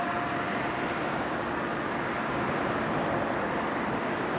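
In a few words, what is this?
siren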